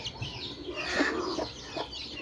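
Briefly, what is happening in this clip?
Newly hatched chicks peeping constantly, many short high chirps overlapping, over the low clucking of the broody hen brooding them.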